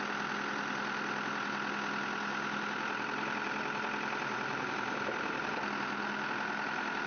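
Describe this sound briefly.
New Holland LB110 backhoe loader's diesel engine idling steadily, with a constant high whine running over it.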